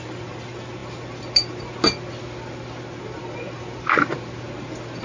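Several short, sharp clinks and taps as an electric power steering control module with its metal bracket is handled and set down on a workbench. There are about five of them, spaced irregularly, and the loudest comes near the end.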